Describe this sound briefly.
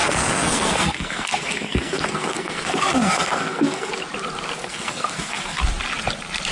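Scattered light clicks of a lifejacket zipper knocking against a GoPro's microphone, over a soft hiss of wind and water around the boat.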